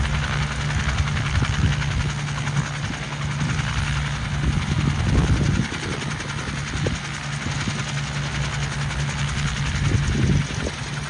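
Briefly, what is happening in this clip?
Bell 47 helicopter running on the ground with its rotor turning: a steady piston-engine drone under a rapid low thumping of the blades, swelling louder a few times.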